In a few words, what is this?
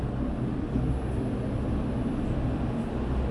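wolf whistle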